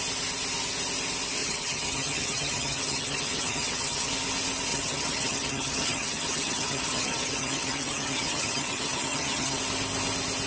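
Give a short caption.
Band sawmill blade cutting lengthwise through a rengas log, a steady hiss over the machine's hum.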